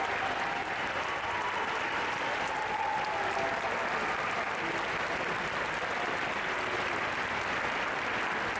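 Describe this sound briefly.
A large theatre audience applauding steadily.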